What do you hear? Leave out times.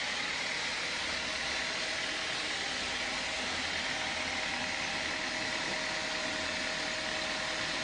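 Vertical band sawmill running, its blade ripping lengthwise through a large timber log being fed past it: a steady, even machine noise with a faint high whine.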